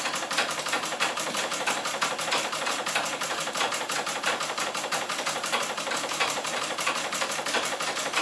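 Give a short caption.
Black domestic sewing machine stitching cloth.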